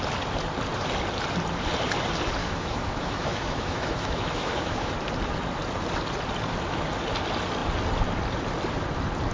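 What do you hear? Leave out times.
Aquarium water trickling and gurgling, faint and steady, with a few light ticks.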